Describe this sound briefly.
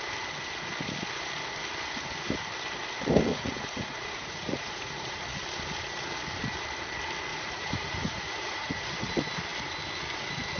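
Engine running steadily with a constant whine, with scattered brief knocks and handling noises over it.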